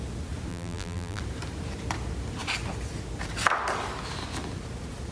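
A picture book's paper page being turned by hand, a brief rustle about three and a half seconds in, over a steady low room hum with a few faint clicks.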